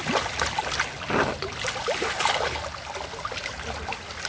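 Shallow muddy stream running and trickling, with scattered short splashes and scrapes as a hoe works in the water and mud.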